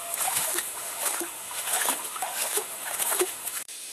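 Bare feet splashing and kicking in shallow pond water, a splash about every two-thirds of a second. It cuts off abruptly near the end into a steady hiss.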